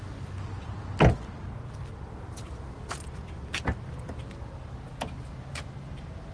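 A 2014 Cadillac SRX's rear passenger door is shut with one loud thud about a second in, followed by a few lighter clicks and taps. A steady low hum runs underneath.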